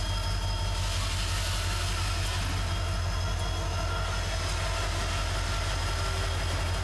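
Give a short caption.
CSX diesel freight locomotives passing close by, with a loud, steady, deep pulsing engine rumble.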